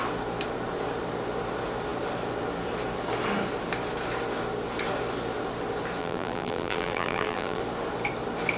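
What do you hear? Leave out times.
Fingernails being cut with a nail clipper.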